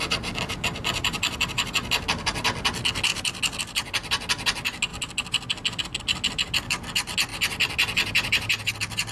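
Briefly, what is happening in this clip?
Steel upholstery sewing needle scraped rapidly back and forth in the narrow nail nick of a pocket knife blade, scratching out packed grime.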